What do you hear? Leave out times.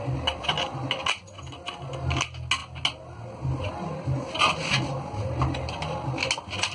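Galvanized steel drywall channel being handled and cut with aviation tin snips: scattered sharp metallic clicks and snips, irregularly spaced, over a low steady hum.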